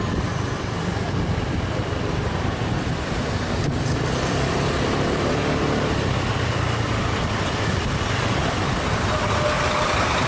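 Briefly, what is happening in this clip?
Motorbike engine slowing from riding speed with wind and road noise.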